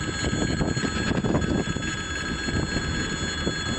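Freight train's open gondola wagons rolling past: a steady rumble of wheels on rail with repeated clacks at the rail joints. A continuous high electric ringing, the level crossing's warning bell, sounds over it.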